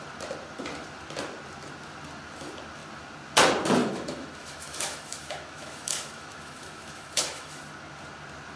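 Small cardboard trading-card boxes being handled and set down on a table: a series of light taps and knocks, the loudest a double knock about three and a half seconds in.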